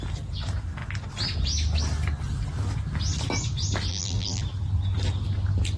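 Small birds chirping in quick series of short, high chirps, with a single sharp click a little past halfway, over a low steady hum.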